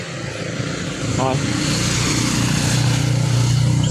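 A passing motor vehicle's engine growing louder over the first three seconds, a low steady hum with a rush of noise above it.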